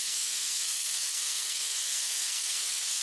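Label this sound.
steam locomotive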